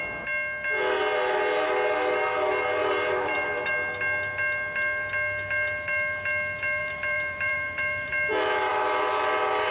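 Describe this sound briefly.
Amtrak GE P42DC locomotive sounding its horn for the grade crossing as it approaches: a long blast, a shorter one.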